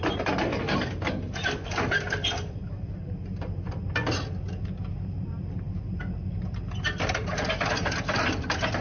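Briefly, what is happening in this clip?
Bursts of rapid mechanical clicking and rattling from trailer winch and tie-down gear as a car is secured on a car-hauling trailer.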